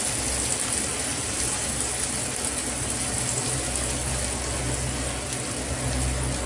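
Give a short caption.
Butter sauce sizzling on hot baked lobster tails in a glass baking dish as they are basted: a steady, quiet, fine crackle, with a couple of faint ticks.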